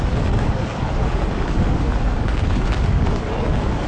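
Rainy city street ambience: a steady low rumble of rain, wind on the microphone and traffic, with a few light ticks of drops about two and a half to three seconds in.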